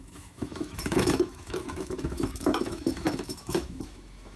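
Leather saddlebag and bottle holder being handled: scattered rustling and creaking with a few sharp clicks and knocks, about three of them between two and four seconds in.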